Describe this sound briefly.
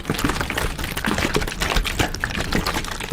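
Water sloshing inside crumpled plastic water bottles, with the thin plastic crinkling, close to the microphone: a quiet, dense stream of small splashes and crackles.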